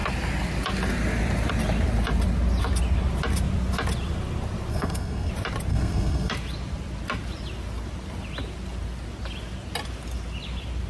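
Chef's knife chopping vegetables on a cutting board: sharp, irregular knocks of the blade hitting the board, about one or two a second for the first seven seconds or so, then a few fainter taps.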